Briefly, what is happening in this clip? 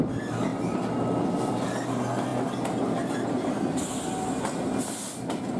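Freightliner Class 66 diesel-electric locomotive running past close by, its two-stroke V12 diesel engine giving a loud, steady low hum over the rumble and clatter of its wheels on the rails.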